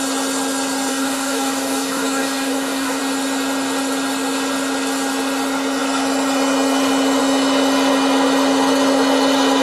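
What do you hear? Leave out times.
Hot-air popcorn maker running.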